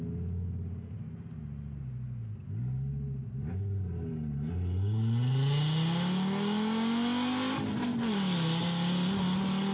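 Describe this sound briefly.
Fiat Marea Weekend 2.4 20-valve inline-five, with an exhaust diffuser fitted in place of the catalytic converter, heard from inside the cabin while driving.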